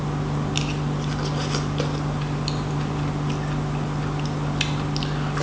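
Chewing a spoonful of soft, juicy pink-fleshed dragon fruit: a few small wet mouth clicks scattered through, over a steady low hum.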